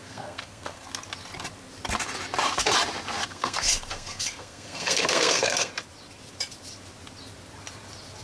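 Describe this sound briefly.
Workbench handling noises: several short bursts of scraping, rustling cardboard and light metallic clinks as cardboard pieces and a pair of pliers are handled.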